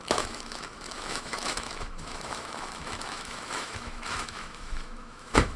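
A plastic mailing bag being torn open and handled, crinkling and rustling throughout, with a sharp crackle about a third of a second in. A single loud thump comes near the end.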